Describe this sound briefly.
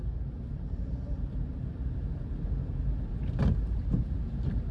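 Inside the cabin of a Toyota Corolla GLI 1.6 automatic, its 1.6-litre four-cylinder engine under low road and tyre rumble on a wet road.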